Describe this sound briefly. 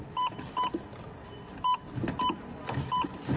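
Supermarket checkout barcode scanner beeping over and over, about fifteen short beeps at one pitch, as items are swiped across it in quick succession, with knocks and rustles from the items being handled.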